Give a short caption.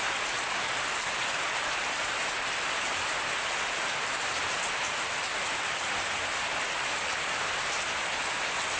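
Steady rain falling on grass, leaves and puddled ground: an even hiss with scattered ticks of drops landing close by.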